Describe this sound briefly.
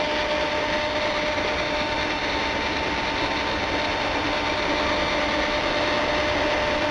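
A 12-volt cordless drill motor spinning a homemade model snowplow's vacuum-cleaner impeller: a steady high whine over a rushing hiss as the impeller churns through snow.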